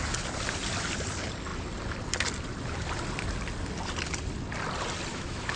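Wind buffeting the microphone over choppy sea water slapping against the hull of a small outrigger boat, with a few short sharp ticks scattered through.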